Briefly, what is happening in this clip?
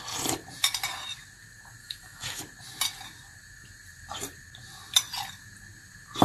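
Metal spoon clinking and scraping against a ceramic soup bowl at irregular intervals, with sips of soup slurped from the spoon in between.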